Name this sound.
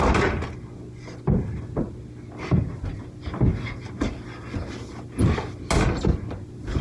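basketball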